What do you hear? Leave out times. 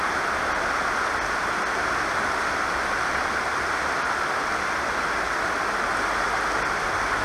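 Steady rush of river water pouring through the white water at a low weir.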